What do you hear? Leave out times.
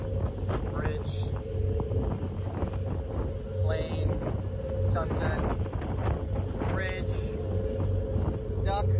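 A boat's engine runs with a steady low drone under indistinct voices.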